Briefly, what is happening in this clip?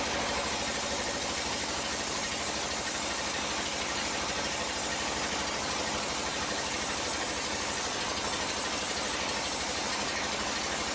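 Sawmill band saw running loudly and steadily, its blade cutting through a dry, years-old log, with the machine's hum and mechanical rattle throughout.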